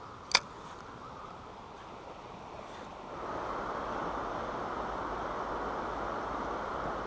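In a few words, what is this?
river weir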